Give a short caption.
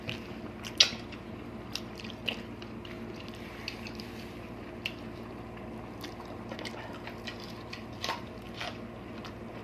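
Mouth sounds of eating braised pork leg.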